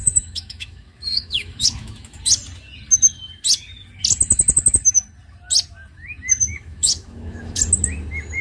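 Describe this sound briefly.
Male Van Hasselt's sunbird (kolibri ninja, 'konin') singing in a cage.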